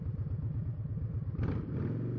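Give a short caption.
Motorcycle engine running under way, its pitch rising and falling with the throttle, with a few brief knocks along the way.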